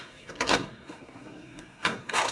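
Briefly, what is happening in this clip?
About half a dozen irregular sharp knocks and clunks of tools being handled against the sheet-metal car floor, as a corded reciprocating saw is picked up and set in place before cutting.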